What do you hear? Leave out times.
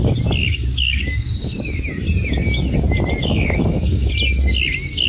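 Many small birds chirping with short calls that glide up and down, over a steady low rumble and a constant high hiss.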